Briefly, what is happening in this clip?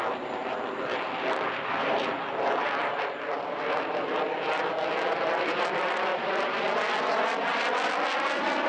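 F-35A Lightning II jet engine growing steadily louder as the fighter closes in, with a swooshing tone that slides down in pitch.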